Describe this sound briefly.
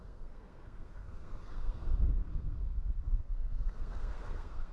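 Wind noise on the microphone over small surf lapping onto a sandy beach.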